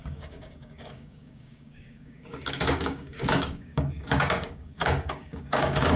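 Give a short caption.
Rotary selector knobs on an Indesit WIL 85 washing machine being turned by hand, clicking through their detents: a few scattered clicks.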